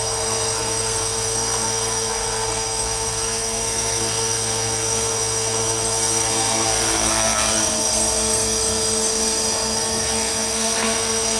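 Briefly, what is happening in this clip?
Align T-Rex 450 Pro electric RC helicopter in flight: a steady whine from its motor and drive gears together with the buzz of the rotor, the pitch shifting slightly as it manoeuvres.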